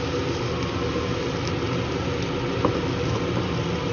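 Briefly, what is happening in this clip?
Egg roll sizzling steadily in a small rectangular tamagoyaki pan over a gas burner, with a few light clicks of the spatula against the pan.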